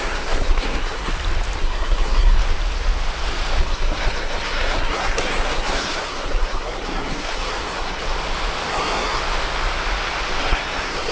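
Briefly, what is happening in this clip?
Sea waves washing against a rocky shore, with wind rumbling on the microphone.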